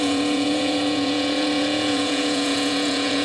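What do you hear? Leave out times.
The engine of a super stock two-wheel-drive Chevrolet pulling truck is held at high revs under full load as it drags a weight-transfer sled.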